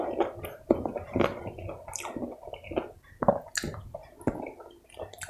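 Close-miked wet chewing and lip smacking of chicken curry and rice eaten by hand, with squishy sounds of fingers mixing the rice. It comes as a run of irregular short smacks and clicks.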